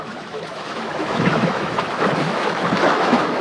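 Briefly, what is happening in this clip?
Lake water lapping and splashing against rocks, swelling and fading in several waves.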